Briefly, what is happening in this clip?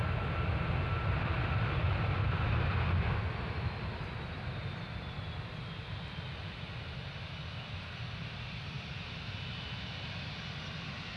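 Boeing 757 jet engines during rollout and taxi just after landing.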